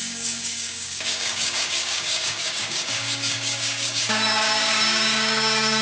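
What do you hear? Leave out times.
Sandpaper rubbing along a softwood board in quick, repeated strokes.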